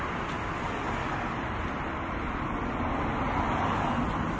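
Steady outdoor street noise from road traffic, swelling slightly about three seconds in as a car drives past.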